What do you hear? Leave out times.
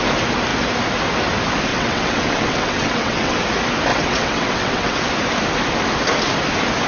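Heavy rain falling steadily, a continuous even hiss of drops, with a few sharper, louder drop hits now and then.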